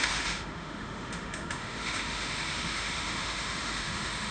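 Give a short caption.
Motorized scale-model Crusader tank running, its gearbox whirring and its Friulmodel metal tracks clattering.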